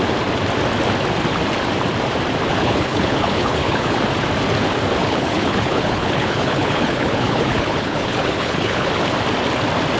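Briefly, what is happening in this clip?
Mountain stream rushing over boulders and rocks: a steady, even rush of flowing water.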